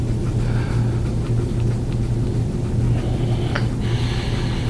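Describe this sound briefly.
Steady low hum.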